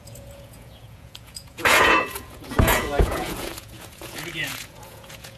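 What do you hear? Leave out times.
Atlas stone heaved over a bar and dropped onto a wooden platform.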